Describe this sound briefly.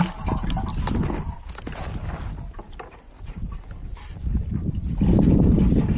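Buttermilk pouring from a plastic jerrycan into a cloth strainer over a pot.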